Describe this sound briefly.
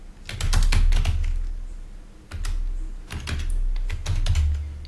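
Typing on a computer keyboard: several short bursts of keystroke clicks, each with a dull low thud, as shell commands are entered in a terminal.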